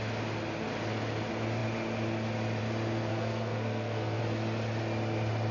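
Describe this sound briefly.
Propeller-driven light aircraft's engine and airflow heard inside the cockpit on final approach: a steady drone with a low hum that wavers slightly, over a constant rush of air noise.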